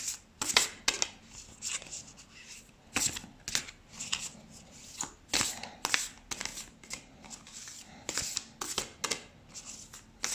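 A 44-card oracle deck being shuffled by hand: cards slapping and sliding against each other in short strokes, about two a second.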